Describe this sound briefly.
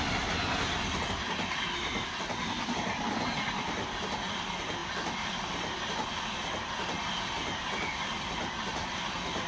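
A passenger train of LHB coaches passing close by at speed: continuous wheel-on-rail rumble and rush, with a few brief high squeals.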